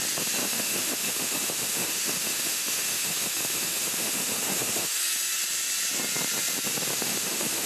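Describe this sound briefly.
Electric angle grinder running steadily, its abrasive wheel grinding the steel of a serrated blade to finish it. A constant motor whine runs under a harsh grinding rasp that swells and drops again and again as the wheel bites into the steel.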